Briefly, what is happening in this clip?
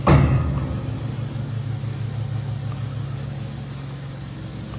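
Dump trailer's 12-volt electric hydraulic pump running with a steady hum as the dump bed is lowered.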